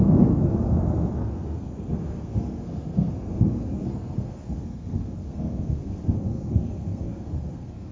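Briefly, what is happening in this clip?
Thunder.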